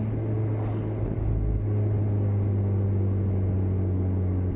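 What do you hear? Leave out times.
Volkswagen Golf VI R's turbocharged 2.0-litre four-cylinder heard at its twin tailpipes while driving, through a 200-cell metal-catalyst downpipe, a straight centre pipe and the stock rear muffler.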